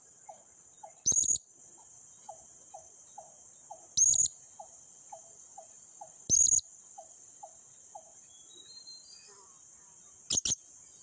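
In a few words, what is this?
parrot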